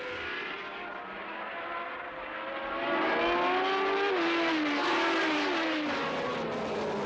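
1970s Formula One cars racing past at full speed, their engines at high revs with the pitch gliding up and down as they pass and change gear. The sound gets louder about two and a half seconds in as the pack goes by.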